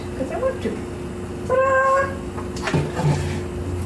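A domestic cat meowing once, a single call of about half a second roughly two seconds in, followed by a sharp click.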